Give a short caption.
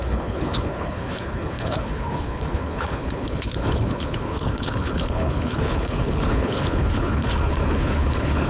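Light clicks and rattles of a steel clutch cable and its easy-pull bracket being handled.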